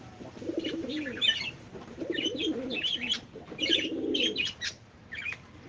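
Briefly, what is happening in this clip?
A flock of budgerigars chirping and chattering in many short bursts, with wings flapping as birds flutter about the cage.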